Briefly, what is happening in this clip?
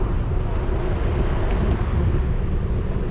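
Wind buffeting the microphone of an action camera on a moving bicycle: a steady low rumble. Road traffic swells up and fades a few times.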